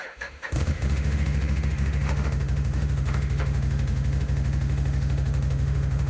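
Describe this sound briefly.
A few clicks.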